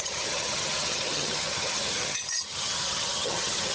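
Diced onion and celery sizzling steadily in a hot non-stick pot as freshly added stock deglazes the bottom, with a brief clatter about two and a half seconds in.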